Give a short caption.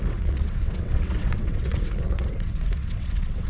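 Steady low wind rumble on the microphone of a bicycle in motion on a concrete road, with scattered light clicks and rattles.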